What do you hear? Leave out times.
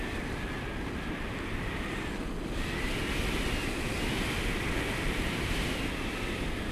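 Steady wind noise on the camera's microphone from the airflow of a tandem paraglider in flight.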